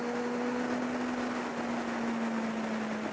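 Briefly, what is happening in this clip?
Kawasaki ZX-10R's inline-four engine running at a steady cruise, its pitch drifting gently up and down with small throttle changes, with wind rushing past the mounted camera.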